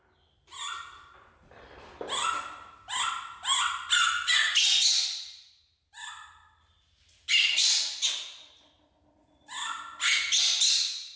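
Baby macaque calling over and over in high-pitched cries, in several bouts with short pauses between them.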